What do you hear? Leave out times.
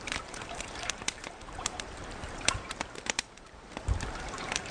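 Water dribbling and splashing back into a pot as a soaked bundle of bark and roots is lifted out on a stick, with scattered sharp crackles from the wood fire beneath.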